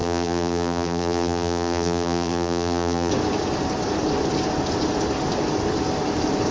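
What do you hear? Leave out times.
Heavy storm rain pouring steadily, with a faint steady hum underneath.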